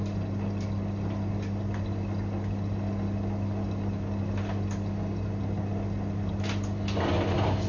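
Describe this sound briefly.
Rex RL12X front-loading washing machine in the wash phase of its 40°C wool programme, running with a steady hum.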